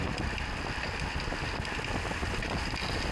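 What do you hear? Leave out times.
Wind rumbling on the microphone of a camera mounted on a road bicycle at racing speed, over tyre and road noise, with rapid small rattles and clicks from the bike on the road surface.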